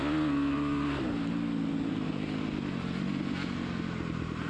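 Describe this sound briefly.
Dirt bike engine being ridden hard, revving up and down again and again as the throttle opens and closes.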